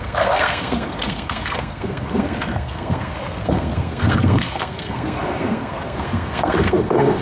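Water splashing and sloshing from paddle strokes around a small wooden longboat, with irregular knocks on the hull as people move about in it.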